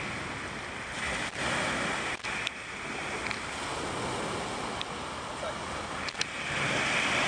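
Surf washing on a beach, with wind buffeting the microphone; the wash swells louder near the end.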